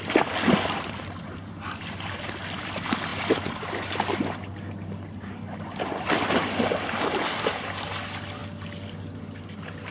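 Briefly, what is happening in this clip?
Dogs splashing through shallow water at a pond's edge, in several bursts of splashing as they wade and run.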